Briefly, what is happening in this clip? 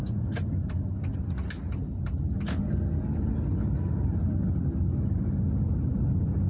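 Steady low rumble of a car's engine and tyres heard from inside the cabin while driving.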